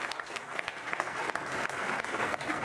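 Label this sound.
crowd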